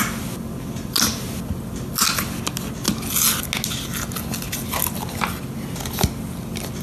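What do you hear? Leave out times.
Clear slime being pressed, poked and stretched by hand, giving irregular sharp pops and crackles.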